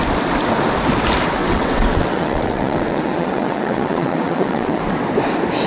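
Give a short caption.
Steady rush of a shallow, rocky stream running over riffles.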